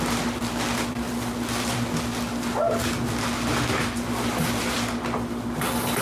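A dog whining with a brief yelp about three seconds in, over a steady electrical hum, with a few short knocks and rustles near the end.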